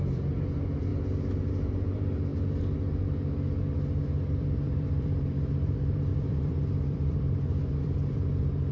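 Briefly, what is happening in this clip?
A diesel commuter train's engine running steadily at a station stop.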